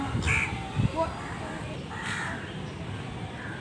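A crow cawing twice, once about half a second in and again past the two-second mark, harsh calls over children's voices.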